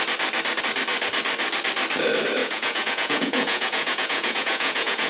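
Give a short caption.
A continuous rasping, scraping noise with a rapid pulse, from a source that nobody present can name and that draws the reaction "who is making that kind of noise?"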